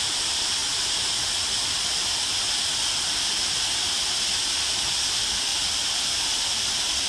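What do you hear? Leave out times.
Man-made waterfall: sheets of water pouring steadily over the ledges of a tall water wall and splashing into the pool below, an even, unbroken rush of falling water.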